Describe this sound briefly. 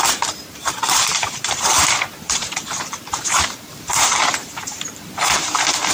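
Plastic sheeting crinkling and rustling as it is pulled and bunched by hand, in faint irregular bursts with sharp crackles.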